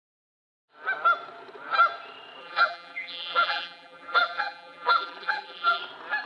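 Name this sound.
goose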